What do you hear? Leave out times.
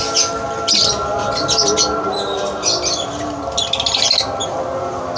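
Lovebirds chirping in many short, high calls.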